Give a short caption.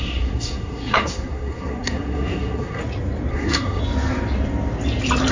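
Gulps of water from a drinking glass.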